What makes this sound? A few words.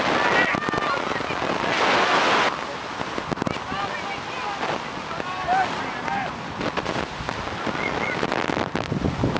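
crowd shouting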